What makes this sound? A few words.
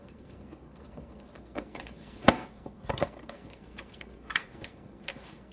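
food processor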